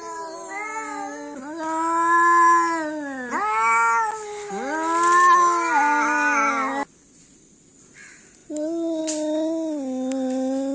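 Cats yowling at each other in a territorial standoff: long, drawn-out wavering yowls that rise and fall in pitch and break off suddenly about seven seconds in. After a short pause, another long yowl starts.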